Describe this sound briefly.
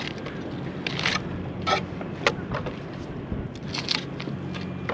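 Fillet knife cutting mojarra fillets on a boat's cutting board, in irregular short scraping strokes as the blade works along the bones.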